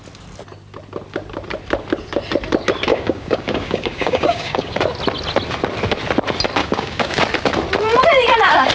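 Quick, irregular steps clattering on hard ground, growing louder as they come on, with a short voice-like sound near the end.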